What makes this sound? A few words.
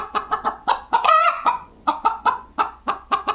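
chicken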